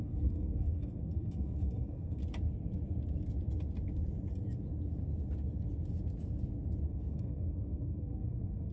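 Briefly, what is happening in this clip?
Steady low rumble of a Tokaido Line electric commuter train heard from inside the carriage as it moves slowly along the platform, pulling out of the station, with a few faint clicks and rattles over it.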